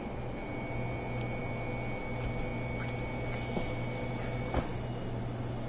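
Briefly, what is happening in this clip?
Steady mechanical hum.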